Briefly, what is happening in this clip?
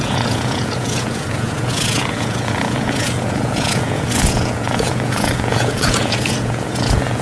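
Persian kitten purring steadily close to the microphone, with a few soft knocks and rustles of fur and handling.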